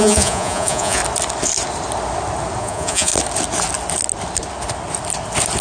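Handling noise from a camera being propped among dry sticks and leaves on the ground: scattered clicks, crackles and rustles, with a sharper knock a little past halfway and a cluster of clicks near the end.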